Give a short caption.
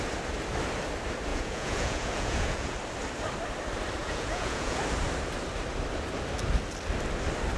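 Small sea waves breaking and washing up the beach, with gusty wind buffeting the microphone.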